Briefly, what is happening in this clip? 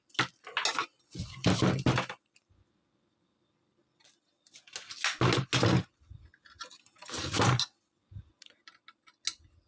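Hammer striking a nail set against the pressed-in fasteners of a washing-machine spin-dryer motor's end cover, knocking them out to open the housing. Sharp metallic taps come in several short clusters with pauses between them.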